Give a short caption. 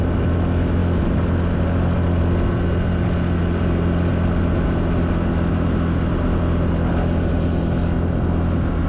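Honda Navi's single-cylinder four-stroke engine running steadily while riding.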